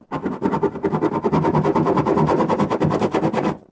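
Wax crayon scribbling rapidly back and forth on paper, about ten strokes a second, starting just after the beginning and stopping shortly before the end, as green is worked into turquoise blue to blend the layers.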